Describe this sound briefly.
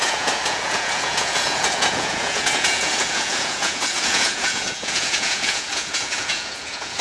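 Empty open steel freight wagons rolling past close by, their wheels clattering over the rail joints with a steady run of sharp metallic clicks and knocks.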